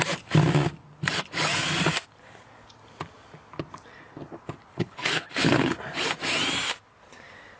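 Cordless drill-driver with a Torx bit backing out the screws that hold an outdoor faucet to a wooden wall. The motor runs twice, each time for about two seconds, with a whine that rises and falls, and there are short clicks between the runs.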